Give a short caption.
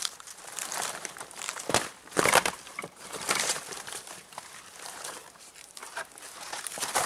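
Papery birch bark crackling and crinkling as it is pulled and peeled off a fallen birch log by hand, in irregular rustling scrapes.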